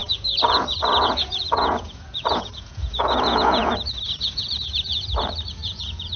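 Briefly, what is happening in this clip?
Newly hatched chicks peeping without pause, many short high-pitched falling cheeps overlapping.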